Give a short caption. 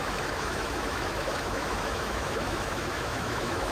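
Shallow mountain river flowing over a gravel bed: a steady rush of running water.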